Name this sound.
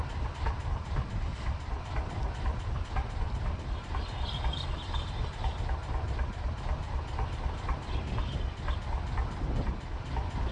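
boat engine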